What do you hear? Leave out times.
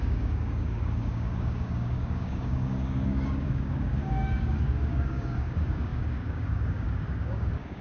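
Car engine running close by as the sedan rolls slowly, a steady low rumble over street traffic noise.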